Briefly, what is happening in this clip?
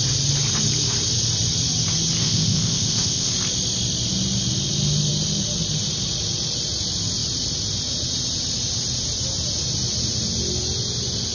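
Steady high-pitched chorus of insects.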